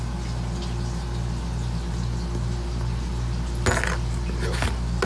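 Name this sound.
rocker arm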